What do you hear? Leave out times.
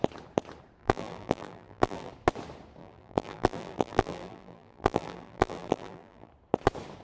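A Standard Fireworks Witchcraft single-ignition cake firing its shots one after another.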